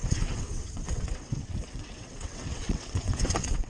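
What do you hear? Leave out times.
Mountain bike riding fast down a rough dirt trail: a continuous low rumble with knobby tyres crunching and the bike rattling and knocking over roots and stones.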